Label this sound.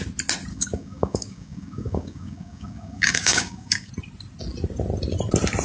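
cat chewing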